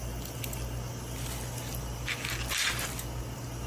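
Raw chicken chunks dropped into a pot of broth, with a few soft wet squishes between about two and two and a half seconds in, over a steady low hum.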